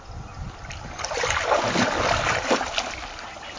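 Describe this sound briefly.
Splashing and sloshing of a person wading through shallow river water in waders.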